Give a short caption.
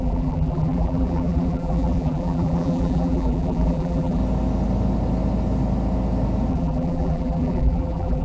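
Crane's diesel engine running steadily at a constant speed, heard from inside the operator's cab.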